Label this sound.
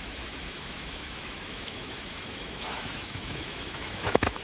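snow crunching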